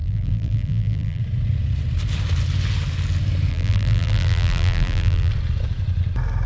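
Adventure motorcycles riding along a dirt track: a steady low engine rumble, with a hiss that swells in the middle as a bike passes close. Near the end the sound changes abruptly to a steadier engine drone with a humming tone.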